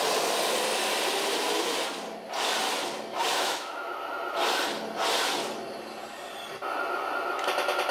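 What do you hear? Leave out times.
Radio-controlled full-metal model tanks driving: electric drive motors and gearboxes whining and metal tracks clattering, swelling and dropping as they start and stop.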